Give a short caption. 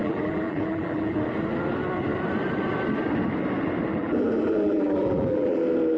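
CZEM Drill One Evo electric dirt bike's motor whining, its pitch gliding up and down as the bike speeds up and slows, over wind and tyre noise. The sound changes abruptly several times.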